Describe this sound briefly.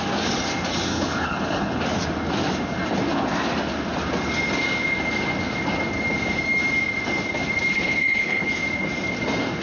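Container wagons of a Class 66-hauled freight train rolling past: a steady rumble of wheels on rail with clicks over the rail joints, and a thin high-pitched wheel squeal that comes and goes several times.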